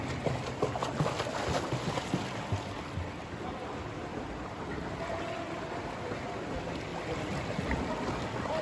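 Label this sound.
splashing water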